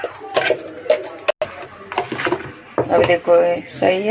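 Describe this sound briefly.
Indistinct high-pitched voice sounds, rising and falling in pitch, come and go throughout, among short sharp clicks and scrapes of a steel spoon against a steel mixer-grinder jar as thick coconut chutney is scooped out into a bowl.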